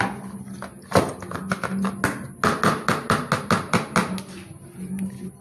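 Plastic clicks and knocks as raw chicken breast pieces are tipped out of a plastic container into a black plastic tray. In the middle comes a quick run of about eight sharp knocks, roughly five a second.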